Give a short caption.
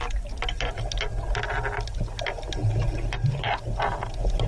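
Underwater sound heard through a camera housing: a steady low rumble of moving water, with many scattered sharp clicks and crackles.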